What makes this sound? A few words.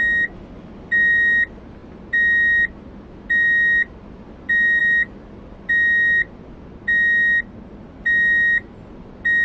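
reverse beeper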